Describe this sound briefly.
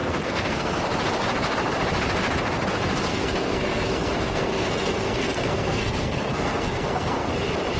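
Steam-hauled passenger train climbing a gradient, heard from an open coach window: a loud, steady rush of wind and wheels running on the rails with rail clatter.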